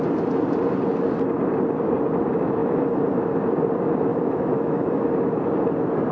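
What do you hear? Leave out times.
Airbus A320 cabin noise in flight, heard from a window seat over the wing.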